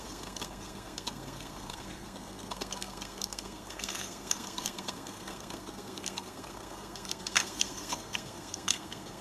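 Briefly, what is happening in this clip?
Plastic pyramid twisty puzzle being turned by hand.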